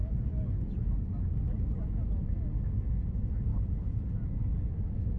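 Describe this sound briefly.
Steady low rumble of an Airbus A321 airliner taxiing, heard from inside the cabin: engine and rolling noise at an even level throughout.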